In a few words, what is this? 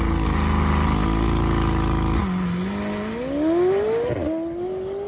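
car engine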